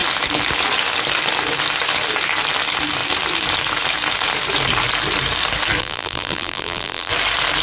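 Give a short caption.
Chicken drumsticks frying in a stainless steel pan.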